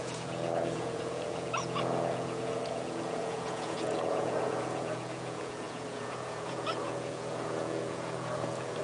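A dog whining in drawn-out, pitched cries, about three times.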